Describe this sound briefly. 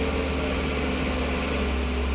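Engine and road noise of a moving car heard from inside the cabin, with a heavy low rumble underneath.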